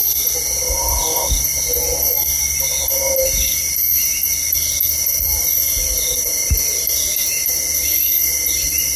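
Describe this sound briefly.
Steady insect chorus droning at several high pitches.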